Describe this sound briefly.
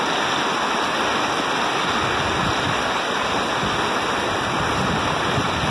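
Shallow mountain creek running over rocks and riffles: a steady rush of water.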